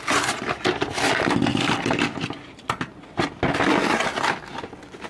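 Hot Wheels blister package being torn open: the clear plastic blister and tray crackle and snap, and the cardboard card tears. It comes in irregular bursts, loudest about one and a half seconds in and again about four seconds in.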